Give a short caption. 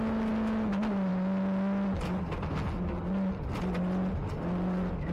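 Group A rally car engine at full throttle, heard from inside the cabin: the engine note is held high and level, dipping briefly several times at gear changes and lifts. Gravel and tyre noise underneath.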